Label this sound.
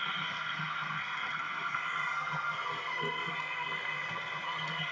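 oil expeller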